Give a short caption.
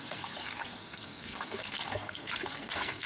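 Shallow muddy water splashing and sloshing in scattered bursts as someone wades and works with their hands in it, over a steady high-pitched drone of insects.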